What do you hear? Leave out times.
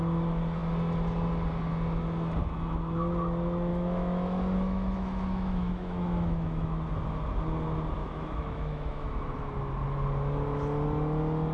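Mazda Miata NA8's 1.8-litre four-cylinder engine under hard autocross driving, heard from inside the open-top cabin.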